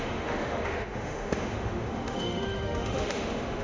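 Table tennis ball clicking a few times off the paddles and table, sharp and sudden, over the steady noise and chatter of a large hall.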